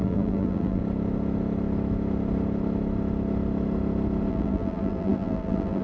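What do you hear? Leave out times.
Honda Africa Twin 1100 DCT's parallel-twin engine on its stock exhaust, running steadily at cruising speed. The engine note holds nearly constant.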